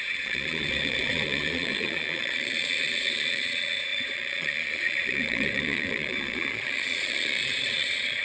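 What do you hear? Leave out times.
Scuba regulator exhalation bubbles heard through an underwater camera housing.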